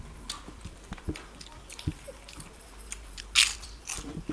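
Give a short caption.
Close-miked eating sounds of two people eating rice and curry with their hands: chewing, soft wet mixing of rice and scattered clicks, with a few sharper clicks along the way.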